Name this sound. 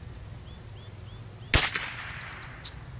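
rifle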